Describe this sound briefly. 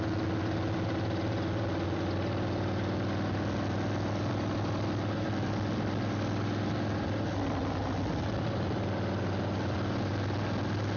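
Harley-Davidson flathead V-twin motorcycle engine running steadily under way, its pitch shifting slightly a few times.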